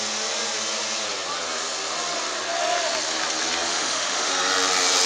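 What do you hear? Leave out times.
Speedway motorcycles racing around the track: several 500 cc single-cylinder methanol-burning engines revving, their pitch rising and falling as the riders throttle through the bends.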